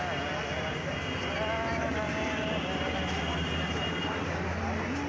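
Busy street ambience: many voices chattering over a steady traffic rumble.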